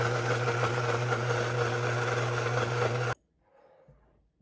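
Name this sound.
blender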